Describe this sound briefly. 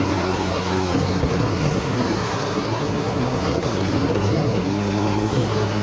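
Honda Forza 300 scooter's single-cylinder engine running while riding, its note rising and falling with the throttle, over steady wind rush on the microphone and the hiss of tyres on a wet road.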